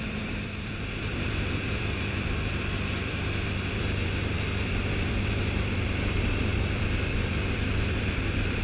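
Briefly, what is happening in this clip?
Microlight aircraft's engine and propeller droning steadily in cruise flight.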